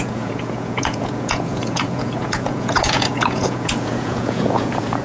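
Close-miked mouth chewing: soft, wet clicks and smacks, irregular, about two a second, as a man chews a piece of raw skate liver.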